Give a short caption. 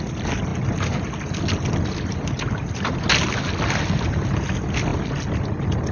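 Wind buffeting the microphone in a steady low rumble, with sea water sloshing around a small outrigger fishing boat.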